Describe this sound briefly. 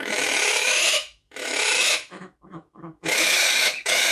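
Quaker parrot (monk parakeet) calling: a few scattered harsh squawks.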